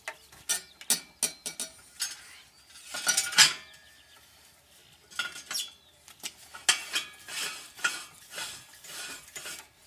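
Metal sections of a homemade oil-distillation still clinking and clanking against each other as they are fitted together: a run of separate knocks, the loudest cluster about three seconds in and another busy stretch near the end.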